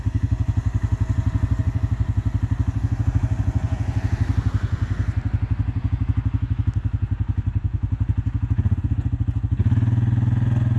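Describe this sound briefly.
ATV engine running while towing a bale unroller carrying a round hay bale.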